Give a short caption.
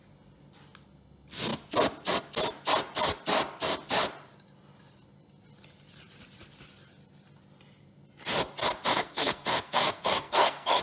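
Compressed-air duster can blowing short, quick blasts through a straw nozzle into a sewing machine's bobbin and hook area, to dislodge lint that is making the mechanism stick.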